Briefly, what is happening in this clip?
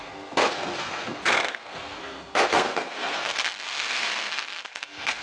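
Aerial fireworks going off.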